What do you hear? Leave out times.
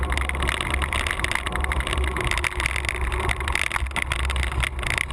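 Steady wind rush over the microphone of a camera riding along a patched asphalt road, with a deep low rumble from the road surface.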